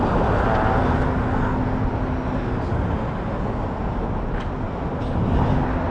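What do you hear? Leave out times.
Road traffic at a busy multi-lane intersection: cars driving past with a continuous tyre and engine rumble, and a low steady engine hum that comes and goes.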